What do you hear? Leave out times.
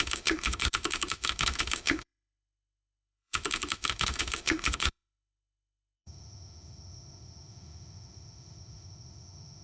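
Three quick bursts of rapid computer-keyboard typing clicks, the loudest sounds here, alternating with faint garden ambience in which insects keep up a steady high-pitched drone.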